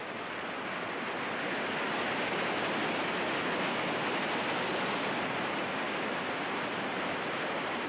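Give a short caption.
Ocean surf breaking on a beach.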